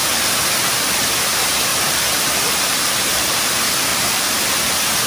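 Tall waterfall pouring down a rock face and breaking into spray: a steady, even rush of falling water.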